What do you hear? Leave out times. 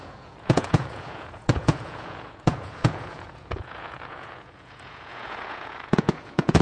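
Fireworks exploding: a series of sharp bangs, several coming in quick clusters, with a rushing noise between them.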